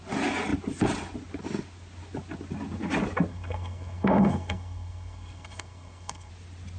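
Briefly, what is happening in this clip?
Cardboard shoebox and its contents being handled by hand.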